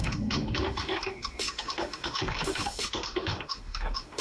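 Computer keyboard typing: a quick, uneven run of faint keystroke clicks.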